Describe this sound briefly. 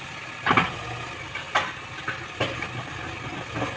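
JCB 3DX backhoe loader's diesel engine running steadily as the backhoe digs, with repeated sharp clunks and rattles of stones knocked and dropped by the bucket.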